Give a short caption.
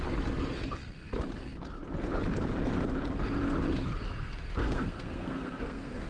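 Downhill mountain bike ridden fast down a dirt trail: tyres rumbling over dirt and rocks and the bike rattling, with wind rushing on the camera's microphone. The noise rises and falls with the terrain and drops away briefly several times.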